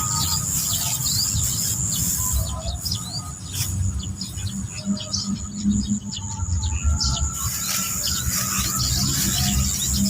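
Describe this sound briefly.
Birds chirping in short calls over a steady high insect whine, as in an open rice paddy.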